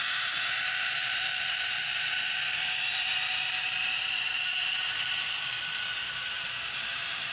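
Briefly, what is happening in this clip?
Model train running past.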